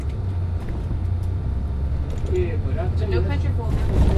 neoscenes: bus ride into Manhattan
NJ, USA, 9 December 2007